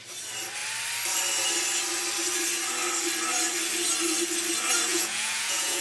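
Angle grinder starting up about half a second in and grinding the steel of a rusty rake head with a loud steady whine. It eases off briefly a little after four and a half seconds in, then bites into the metal again.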